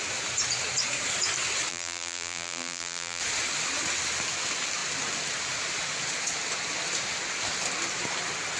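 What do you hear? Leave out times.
Steady rain hiss.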